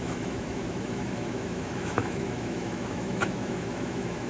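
Steady mechanical room hum like an air conditioner, with two light clicks about two and three and a half seconds in as the ring light's cable and its inline control are handled.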